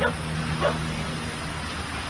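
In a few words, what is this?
dog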